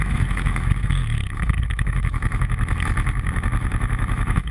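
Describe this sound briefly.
ATV engine running steadily close to a handlebar-mounted camera, with the rumble rising and easing a little now and then.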